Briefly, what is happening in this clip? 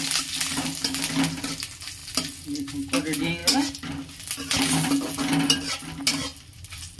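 Tempering of panch phoron, cumin, dried red chillies and green leaves sizzling hard in hot oil in an aluminium kadai, stirred with a metal spatula.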